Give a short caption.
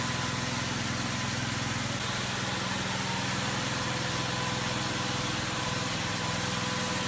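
Small ride-on sweeper with a large rotary brush running steadily.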